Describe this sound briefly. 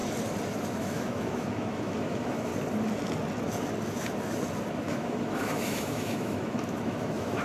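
Steady mechanical background rumble, like room ventilation or an air-conditioning unit. A few short clicks and crinkles of plastic food wrap being handled come through.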